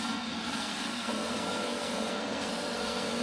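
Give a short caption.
Paint booth extractor fan running with a steady whooshing hiss.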